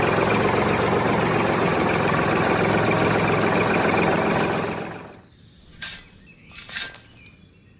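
Tractor engine running steadily, fading out about four and a half seconds in. It is followed by two short scrapes of a small trowel in sand.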